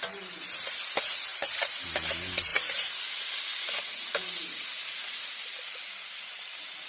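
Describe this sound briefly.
Onion and spring onion sizzling in hot fat in a steel frying pan while a metal spoon stirs and scrapes them, with many sharp clicks of spoon on pan.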